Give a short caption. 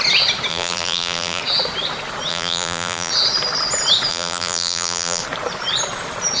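Songbirds singing.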